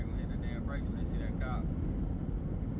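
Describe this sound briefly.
A car driving at highway speed, heard from inside the cabin: a steady, loud, low rumble of road and engine noise.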